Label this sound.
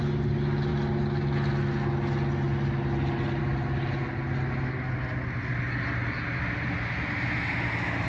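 engine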